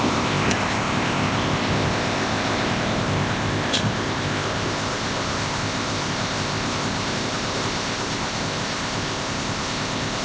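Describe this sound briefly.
Steady rush of water pouring from a dam spillway outlet into the pool below.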